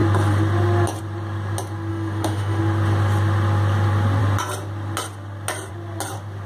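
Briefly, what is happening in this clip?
A metal spoon stirring in a steel pot of simmering dry fish and clinking against its sides.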